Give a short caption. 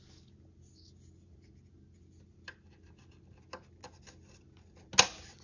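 A steel U-nut being slid onto a sheet-metal panel edge by hand.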